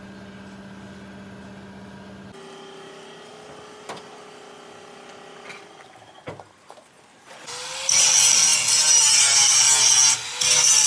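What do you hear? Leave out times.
Electric angle grinder (disc sander) worked over the welded steel floor plate of a truck bed, smoothing the weld seams before painting.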